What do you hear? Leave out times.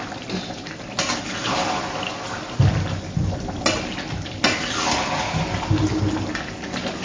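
Chicken gravy bubbling and sizzling in a kadai while a metal spatula stirs and scrapes the pan.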